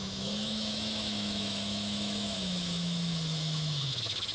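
Turbocharged diesel engine of a Limited Pro Stock pulling tractor at high revs under load, with a loud high turbo whine and hiss. The engine note steps up about half a second in, then drops twice near the end.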